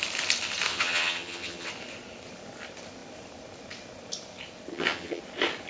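A bite into the crispy skin of a fried chicken drumstick, a crackling crunch lasting about a second and a half. Quieter chewing with scattered clicks follows, picking up again near the end.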